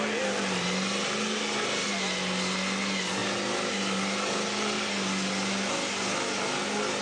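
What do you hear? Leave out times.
Ford F-series pickup's V8 diesel doing a burnout.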